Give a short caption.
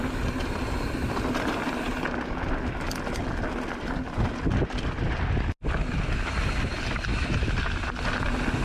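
Steady rush of wind over the microphone with tyre rumble from a mountain bike riding a dirt trail.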